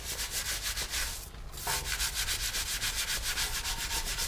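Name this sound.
car washing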